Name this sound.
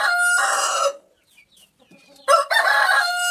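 rooster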